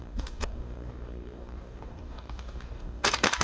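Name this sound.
airsoft gun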